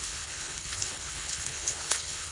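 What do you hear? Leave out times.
Dried snakeskin gourami frying in hot oil in a pan, a steady sizzle with scattered crackles and pops throughout, fried until crisp.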